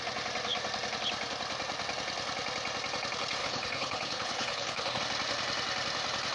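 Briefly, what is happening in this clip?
Two-wheel power tiller's single-cylinder diesel engine running steadily under load as it puddles a flooded rice paddy.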